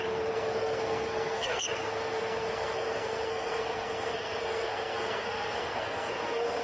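Rolls-Royce Trent 700 turbofan engines of an Airbus A330 running at taxi power: a steady whine over a broad, even rumble.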